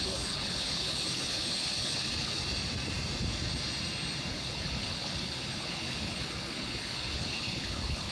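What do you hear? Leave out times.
Boeing C-17 Globemaster III's four Pratt & Whitney F117 turbofans while taxiing.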